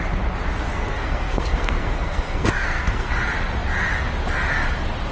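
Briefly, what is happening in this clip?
A crow cawing.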